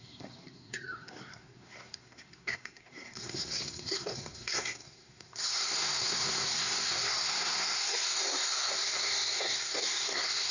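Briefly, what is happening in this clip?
Chopped carrot, green chilli and onion sizzling in a hot black frying pan while a metal spatula scrapes and stirs them.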